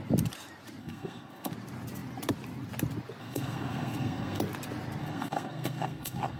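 A metal hoe blade chopping into clay soil with sharp strikes about a second apart, six in all, the first preceded by a duller thud.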